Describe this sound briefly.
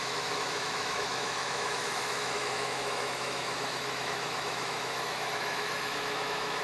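Milling machine slowly feeding a high-speed steel T-slot end mill through a cast-iron table, cutting dry with an air blast on the cutter: a steady machine-and-cutting noise with hiss.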